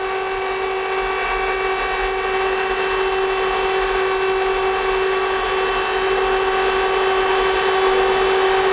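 A steady, unchanging pitched hum with a stack of overtones, slowly growing louder.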